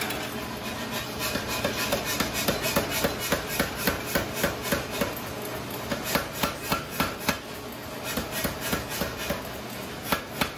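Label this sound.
power hammer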